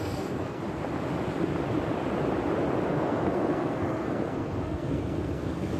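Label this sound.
ocean waves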